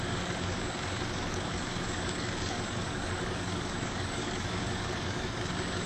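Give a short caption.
Steady low drone of engines idling, an even hum that holds without change, with scattered distant voices over it.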